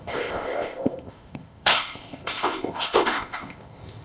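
Handling noise as a light stand carrying an LED panel in a pop-up softbox is moved into place: a soft rustle, then a few short louder rustles and small clicks about two and three seconds in.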